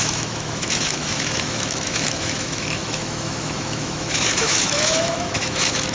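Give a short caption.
Tissue paper rustling and crinkling in several short bursts as a pair of shoes is unwrapped and lifted out of a cardboard shoebox, with a few light knocks of the shoes and box, over a steady background hum.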